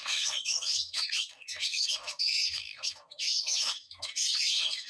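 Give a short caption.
Grey francolins (teetar) calling.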